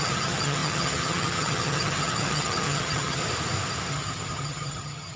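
Fast-flowing jungle river rushing over rocks: a steady, full rumble of water with a few thin, steady high-pitched tones above it. It fades out near the end.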